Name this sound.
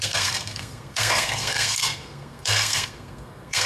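spoon stirring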